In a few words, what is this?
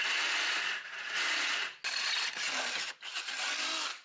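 power drill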